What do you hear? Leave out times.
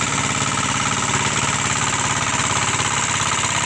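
Hand tractor engine running steadily under load as the machine tills a flooded rice paddy, a rapid chugging that grows louder as it comes closer.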